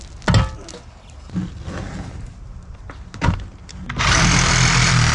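Two knocks, then a cordless drill runs steadily for about two seconds near the end, driving at the screws of the plastic pond-reservoir lid to take it off.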